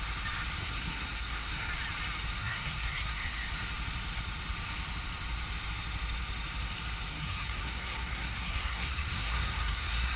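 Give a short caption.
Road traffic with heavy trucks passing, over a steady low rumble.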